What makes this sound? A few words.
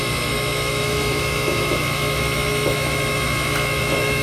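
hydraulic pump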